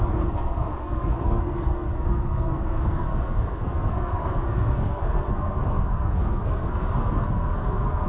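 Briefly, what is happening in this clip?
Electric bike motor running with a steady multi-tone whine that drifts slowly in pitch, under heavy wind rumble on the microphone while riding.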